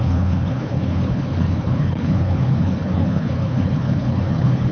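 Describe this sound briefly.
A steady, low mechanical hum with a hiss over it, unchanging throughout.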